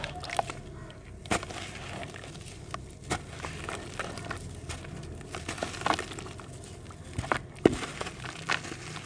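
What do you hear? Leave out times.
Dry red dirt lumps crumbling in the hands: irregular crunchy cracks, with loose grit pattering into a basin of muddy water.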